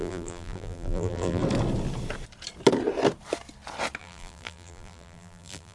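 Side sliding door of a Fiat Doblo van unlatched and slid open along its track, clunking into its open stop about three seconds in. A few light clicks and knocks follow.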